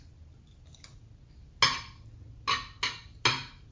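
Metal spoon clinking and scraping against a plate of food: two faint clicks, then four sharp clinks with brief ringing in the second half.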